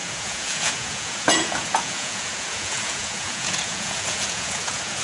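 Steady rush of running water, with a few short rustles and clicks as plastic litter is handled; the loudest click comes about a second in.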